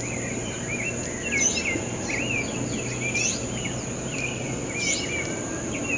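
Insects and birds: a steady, high-pitched insect drone with short chirping bird notes over it, and three louder bird calls at even intervals.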